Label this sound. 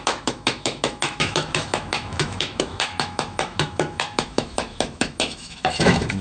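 pottery paddle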